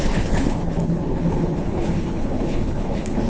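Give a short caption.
Intercity bus driving on the highway, heard from inside the cab: a steady engine and road drone.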